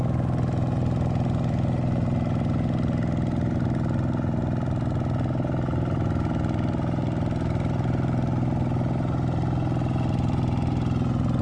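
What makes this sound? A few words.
tractor engine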